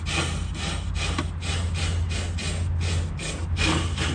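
Aerosol can of Fluid Film rust-proofing spray hissing through an extension hose inside a truck's rocker panel, in quick pulses about three a second, over a steady low hum.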